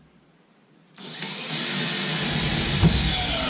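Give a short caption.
Cordless drill driving two-and-a-half-inch drywall screws through stacked hockey pucks into a broken hockey stick.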